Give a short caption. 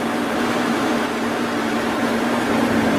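Water spray running inside an industrial aqueous parts washer.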